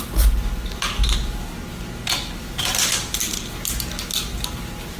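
Scattered sharp clicks and light clatter of handling a can of baking powder and a ring of plastic measuring spoons: the can's plastic lid being worked open and the spoons knocking together, with a few dull bumps on the counter in the first second or so.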